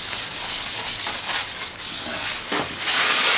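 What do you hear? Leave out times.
Paper towel rubbed and scrubbed over the oily cast-iron slideway of an Atlas 7B metal shaper, wiping it clean after stoning.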